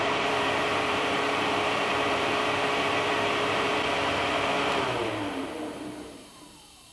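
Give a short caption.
Leaf blower running steadily at its lowest setting, forcing air through a homemade butane jet engine that does not light because the airflow blows out the flame.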